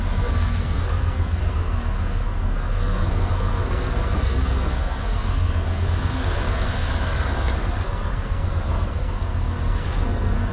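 Scania S770's V8 diesel engine running steadily, a continuous low drone.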